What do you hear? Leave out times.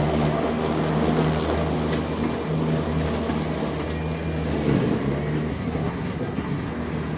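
Greenworks Pro 60V electric zero-turn riding mower running as it drives through tall grass, with a steady low motor hum and a faint high whine over the swish of the blades and grass.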